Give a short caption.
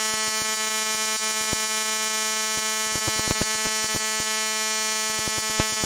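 Yamaha jet ski ignition coil, pulsed by a 555-timer MOSFET driver, firing a spark across the gap of an inline spark tester: a steady electrical buzz with irregular sharp snaps.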